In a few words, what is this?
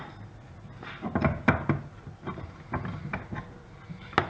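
wrench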